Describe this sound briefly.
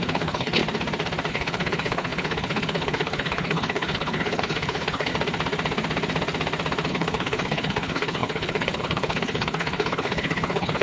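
Light truck's engine idling steadily, a constant rapid chugging with no change in speed.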